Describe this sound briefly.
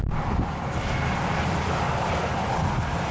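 Steady rushing roar of wind and passing highway traffic.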